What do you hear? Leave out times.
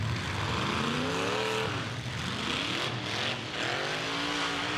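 Several demolition derby cars' engines revving hard and dropping back, over and over and overlapping, on top of a steady low engine rumble. Occasional bangs of cars colliding are mixed in.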